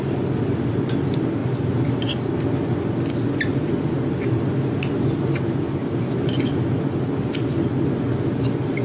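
A metal spoon clinking and scraping against a ceramic plate of rice, about a dozen short irregular clinks, over a steady low background hum.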